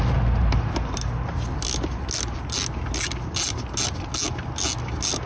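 Socket ratchet wrench clicking in even strokes, about two to three clicks a second, as a bolt on the car's air box is undone.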